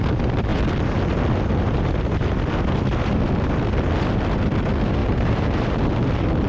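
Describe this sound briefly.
Tezgam Express passenger train running at high speed, wind buffeting the microphone over a steady loud rumble.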